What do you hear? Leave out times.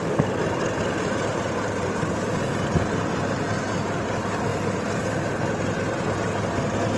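Boat engine running steadily, heard from on board as an even low drone.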